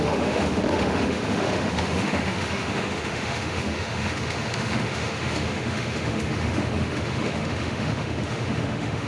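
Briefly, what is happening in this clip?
HO scale model freight train rolling past on the track.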